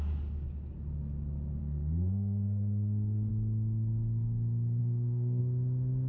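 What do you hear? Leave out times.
Audi A3 2.0 TFSI turbocharged four-cylinder with a 2.5-inch downpipe and catback exhaust, heard from inside the cabin, accelerating hard through the gears: the pitch climbs.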